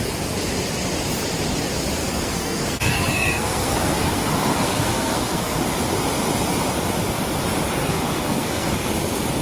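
Ocean surf breaking and washing ashore in a steady rush. About three seconds in there is a brief, high, wavering cry.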